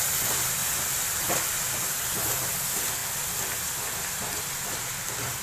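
Sugar syrup boiling with a steady hiss in a non-stick pan while a wooden spatula stirs it. There is one short knock about one and a half seconds in.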